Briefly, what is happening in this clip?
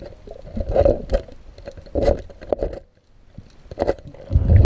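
Remora hull-cleaning tool scraping fouling off a boat's hull, heard underwater through a camera housing. Repeated scraping strokes with clicks and a low rumble, with two short pauses.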